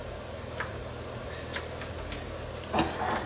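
Metal slotted spatula clinking against a frying pan while potato pieces are put into shallow oil: a few light clinks, then a louder cluster about two and a half seconds in, over a low steady hum.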